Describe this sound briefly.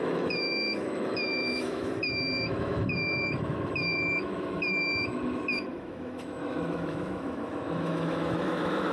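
Sound module of an RC Iveco Trakker 6x4 tipper truck: a simulated diesel engine running, swelling mid-way.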